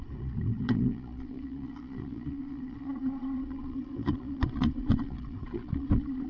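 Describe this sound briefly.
Sailing dinghy under way: water washing against the hull, with frequent irregular sharp knocks and thumps from the boat and a steady low hum throughout.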